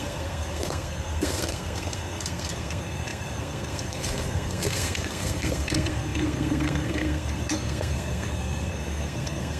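Scattered light clicks and knocks from hands working on a homemade steel chainsaw-mill frame, with a short rustle of dry leaf litter underfoot about one and a half seconds in. No saw is running.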